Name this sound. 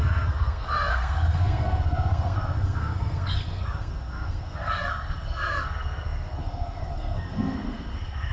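crow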